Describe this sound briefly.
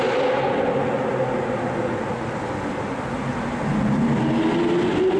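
Supercar engines revving and accelerating inside a road tunnel.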